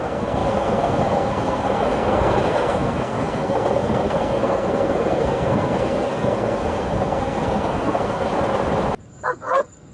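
A train running on rails: a steady rolling rumble with a humming tone, which cuts off suddenly near the end. A dog then barks three or four times in quick succession.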